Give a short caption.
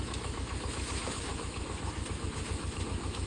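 Farm tractor's diesel engine running at low revs with a steady, even low chug as it pulls a trolley loaded with sugarcane.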